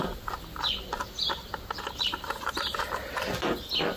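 Birds calling in the background, short falling chirps and clucks every half second or so, over faint clicks and scrapes from a Phillips screwdriver working a terminal screw on a solar charge controller.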